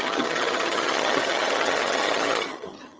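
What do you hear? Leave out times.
Bernina sewing machine stitching a seam through patchwork fabric squares.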